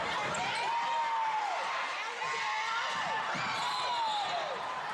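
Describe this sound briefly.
Basketball game in a gym: many spectators talking and shouting at once, with the basketball bouncing on the hardwood court.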